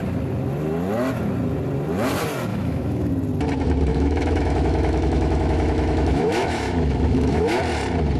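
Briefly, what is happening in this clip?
Laverda V6 motorcycle engine, fed by six Dell'Orto carburettors, idling steadily with a couple of light blips.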